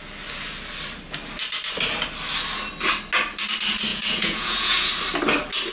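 Ratcheting mechanism of a RABACONDA motorcycle tire changer clicking in quick runs as its handle is cranked back and forth, driving the duck head around the rim to work the tire bead off. The clicking starts about one and a half seconds in and comes in several bursts.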